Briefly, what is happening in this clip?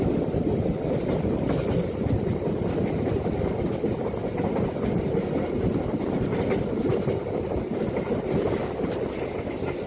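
Tawang Jaya Premium passenger train running along the track: a steady rolling rumble with frequent sharp clacks of the wheels over the rail joints, coming in irregular clusters.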